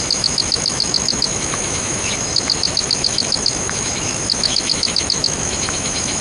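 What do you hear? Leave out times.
Insects calling in the grass.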